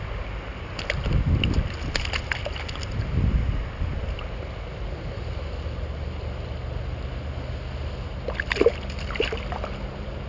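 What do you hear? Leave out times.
Steady low rumble of river water and wind buffeting the microphone, with a few brief sharp clicks from handling.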